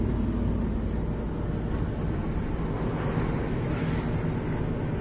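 Heavy goods lorry's diesel engine running steadily, a low even rumble heard from inside the cab.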